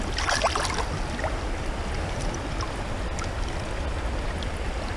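Steady rushing of river rapids, with a few short splashes in the first second as the netted trout is handled.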